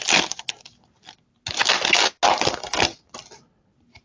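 Foil wrapper of a Donruss Football trading-card pack crinkling as it is torn open, in several short crackly bursts over about three seconds.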